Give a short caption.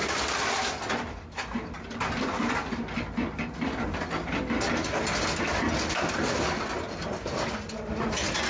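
Hydraulic excavator with a car-dismantling grab tearing and crushing a scrap car's body: irregular crunching, scraping and creaking of sheet metal, with loud swells and short lulls, over the excavator's running engine.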